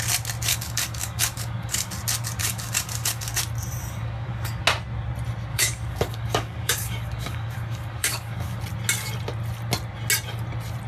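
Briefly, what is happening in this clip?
A hand-twisted spice grinder clicks and rasps over a stainless steel bowl.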